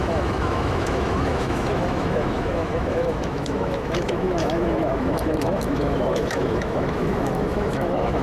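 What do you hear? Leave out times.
Indistinct chatter of onlookers over a steady low rumble.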